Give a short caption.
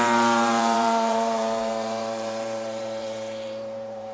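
Gasoline engine of a 42%-scale Solution XX radio-controlled aerobatic plane in flight, its pitch sliding down, up and down again.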